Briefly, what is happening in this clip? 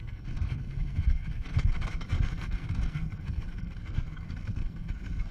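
Alpine coaster sled running down its metal rails: a steady low rumble with irregular knocks and rattles.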